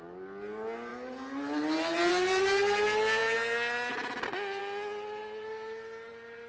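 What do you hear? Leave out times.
Racing vehicle engine accelerating hard, its pitch climbing steadily through a long pull.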